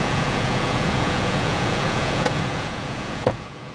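Steady rush of the car's climate-control blower in the cabin. A single sharp click comes about three and a half seconds in, and the rush is quieter after it.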